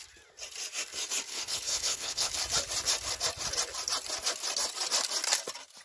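Fast, regular scraping strokes, several a second, like a blade or saw rasping against something hard. They start about half a second in and stop shortly before the end.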